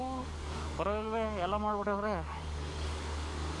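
A man's voice in drawn-out phrases, over a steady low rumble underneath.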